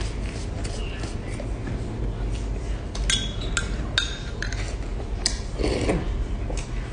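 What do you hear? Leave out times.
Close-miked chewing of crumb-coated fried bread, with wet mouth sounds and scattered small clicks, over a steady low hum.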